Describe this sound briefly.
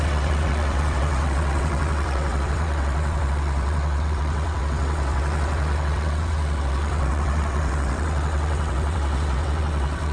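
Case IH 2388 combine running steadily under harvest load, a loud, unchanging low drone with a hiss of machinery noise above it.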